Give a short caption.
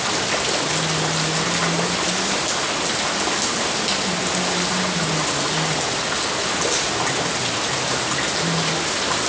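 Steady rain falling, with scattered sharp drips ticking through it.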